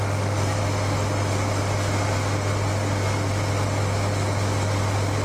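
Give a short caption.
Soft-serve ice cream machine running steadily while soft-serve is dispensed into a cone: a loud, even motor hum with a deep low drone.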